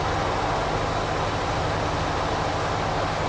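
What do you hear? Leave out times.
Steady outdoor noise: a dense low rumble with a hiss over it, unchanging throughout, with no distinct knocks or hoofbeats standing out.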